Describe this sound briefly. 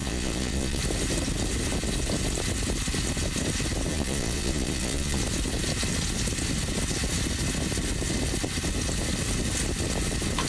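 Garlic cloves frying in bubbling butter in a stainless steel pan: a steady, loud sizzle with dense crackling.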